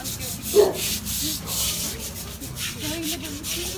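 Stiff brush scrubbing wet stone paving in quick repeated strokes, a scratchy rasping sound.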